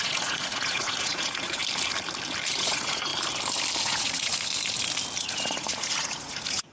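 Water pouring from an outdoor pipe spout and splashing over a metal bowl as hands rinse it; a steady, loud splashing that stops abruptly about six and a half seconds in. A few faint clicks follow.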